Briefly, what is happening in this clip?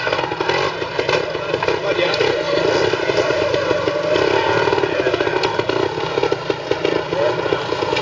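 Beta two-stroke trials motorcycle engine ticking over with repeated throttle blips.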